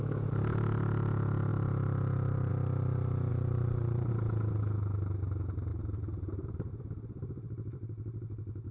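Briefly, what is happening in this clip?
Kawasaki ER-6f (Ninja 650R) parallel-twin engine running loud with its silencer removed, heard from on the bike.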